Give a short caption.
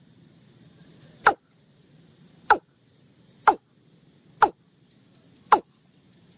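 Watercock calling, a recording of the kind played as a hunting lure.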